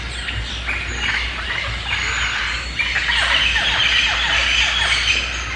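Rainforest birds chirping and calling together: many short notes sliding downward, overlapping, busiest in the second half.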